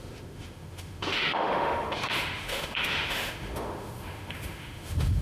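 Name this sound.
snooker balls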